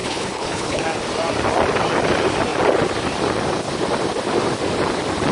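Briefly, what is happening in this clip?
Wind buffeting the phone's microphone over a steady rush of river water.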